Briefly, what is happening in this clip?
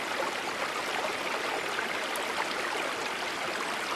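Running water in a stream, a steady, even rush with no breaks.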